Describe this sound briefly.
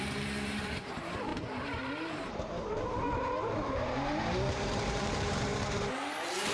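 Nissan S14 Silvia drift car's RB25 NEO turbocharged straight-six revving up and down over and over as it drifts, with tires squealing and spinning.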